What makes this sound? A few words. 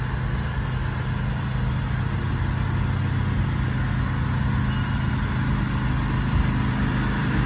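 miniature locomotive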